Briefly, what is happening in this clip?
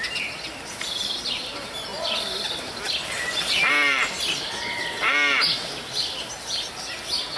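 Mixed bird calls in an aviary: many scattered short chirps and tweets.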